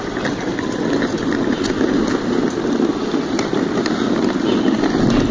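Small wheels of a trolley school bag rolling over a concrete road: a steady rolling rumble that grows a little louder after the first second, with scattered light clicks.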